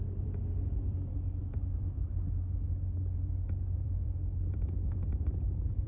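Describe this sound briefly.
A motor vehicle's steady low engine and road rumble while driving.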